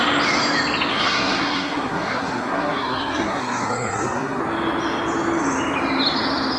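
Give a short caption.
Evening forest ambience: several birds chirping and calling at irregular intervals over a steady background hiss.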